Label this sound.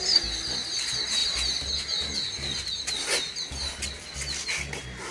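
animal call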